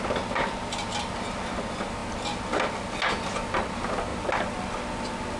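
A handful of short, sharp clicks and taps at irregular intervals, about five in all, the loudest a little over two and a half seconds in, over a faint steady hum.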